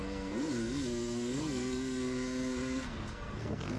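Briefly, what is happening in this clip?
Enduro dirt bike engine running at a steady throttle.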